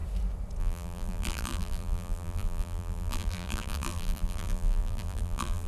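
Scattered keystrokes on a laptop keyboard: a handful of separate taps at irregular intervals over a low steady hum.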